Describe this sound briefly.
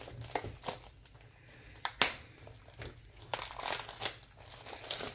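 Plastic trading-card pack wrapper crinkling and crackling in irregular bursts as it is opened and handled.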